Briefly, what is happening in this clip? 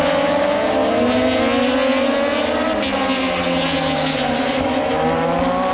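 Racing motorcycles accelerating along the circuit, their engines revving up through the gears over and over. Each upshift drops the pitch before it climbs again, with several bikes overlapping.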